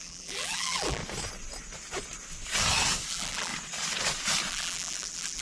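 Nylon tent door being handled: the fabric rustles and a zip is pulled in two louder bursts about two seconds apart, followed by lighter rustles and ticks. Crickets chirp faintly behind.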